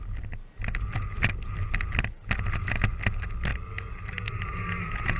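Electric motor and drivetrain of a Danchee RidgeRock RC truck whining as it drives through snow, heard from a camera on the truck itself. Many sharp clicks and knocks come from the tyres and chassis. There is a brief drop about half a second in, and the whine climbs a little in pitch near the end.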